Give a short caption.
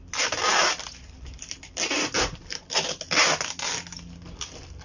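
Packing tape being pulled off its roll in repeated rasping strips and pressed onto a cardboard box.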